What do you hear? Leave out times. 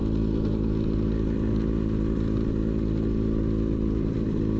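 Vespa scooter's two-stroke engine running through a DRC Victory Racing aftermarket exhaust, cruising at a steady speed with an even drone.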